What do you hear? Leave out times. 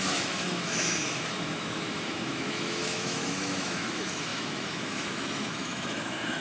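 Steady hum of a car idling, heard from inside the cabin.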